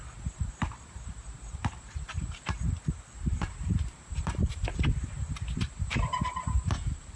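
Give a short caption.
A basketball bouncing and being dribbled on an outdoor asphalt court, a run of irregular sharp thuds, with a low wind rumble on the microphone.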